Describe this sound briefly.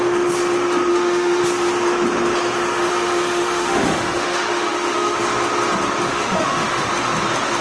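Gnutti rotary transfer machine running.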